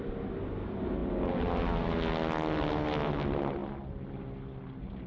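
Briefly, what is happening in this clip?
Formation of North American Harvard trainers, their nine-cylinder Pratt & Whitney R-1340 Wasp radial engines and propellers running at power as they pass overhead.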